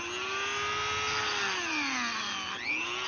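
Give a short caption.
Dremel rotary tool with a cut-off wheel cutting a hole in a hard plastic switch panel. Its motor whine drops in pitch each time the wheel bites into the plastic and climbs back as it eases off, again and again.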